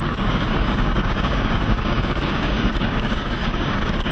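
Steady low rumble inside a vehicle's cabin, with the windows rolled up.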